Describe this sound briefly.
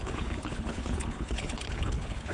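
Commencal Meta mountain bike ridden fast down a rough forest singletrack: a steady low rumble of tyres over dirt, roots and cobbles, with frequent rattling clicks and knocks from the bike.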